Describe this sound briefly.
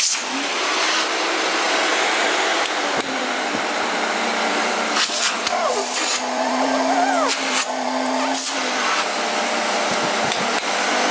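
Miele Silverstar S280i canister vacuum cleaner (1200 W) running steadily. The motor's pitch shifts down and back up several times as its power setting is changed, and short clicks from handling and button presses come in here and there.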